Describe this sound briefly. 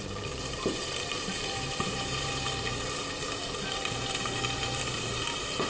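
Kitchen food preparation.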